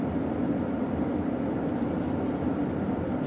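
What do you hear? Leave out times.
Airliner cabin noise in cruise flight: a steady, even drone of the engines and rushing air.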